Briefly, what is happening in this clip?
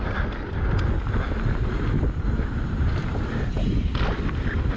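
Wind buffeting the microphone over the rumble of knobby tyres on a dirt trail during a fast downhill mountain bike run, with occasional sharp knocks and rattles from the bike.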